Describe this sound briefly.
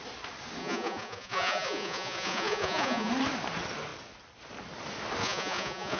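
The large fabric vestibule sheet of a Bereg UP 5 hot tent rustling and dragging as it is pulled and draped over the tent door.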